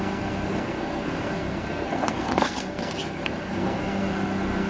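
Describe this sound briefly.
1995 JCB 217 backhoe loader's diesel engine running steadily while the backhoe arm is worked, with a few metallic knocks.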